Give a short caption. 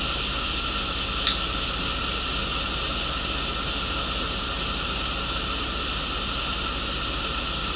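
Steady hissing cabin noise inside a standing city bus, from the air-conditioning fans and the idling engine, with three brief sharp clicks scattered through it.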